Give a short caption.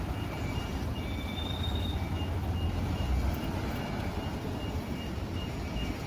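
A Mercedes-Benz fire truck's diesel engine pulls away.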